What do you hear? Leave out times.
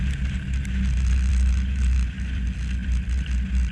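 Piper Warrior's four-cylinder piston engine running steadily at low taxi power. It is heard first inside the cabin.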